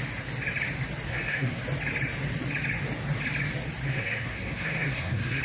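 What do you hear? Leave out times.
Insects calling.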